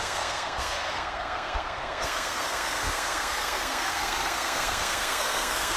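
Shallow water rushing down a stone-paved canal weir close by, a steady rush that grows slightly louder, with a short thump just after the start.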